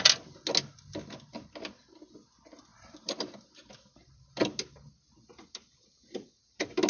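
Irregular light clicks and rattles of a 1958 AMC Rambler's throttle linkage being handled and moved by hand, loudest in the first second.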